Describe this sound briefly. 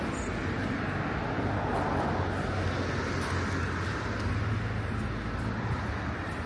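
Road traffic: a car passes.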